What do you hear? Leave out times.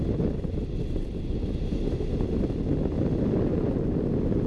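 Wind rushing over the microphone of a hang glider's wing-mounted camera in flight: a loud, steady low rumble.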